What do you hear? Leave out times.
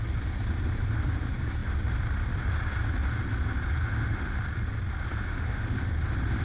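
Yamaha Ténéré adventure motorcycle cruising at a steady speed, its engine running under a steady rush of wind noise on the microphone.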